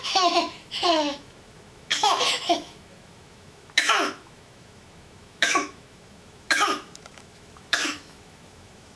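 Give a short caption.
A baby laughing at her reflection.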